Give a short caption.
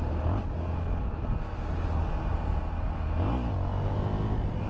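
Yamaha XT660's single-cylinder engine pulling the bike along under throttle on the move.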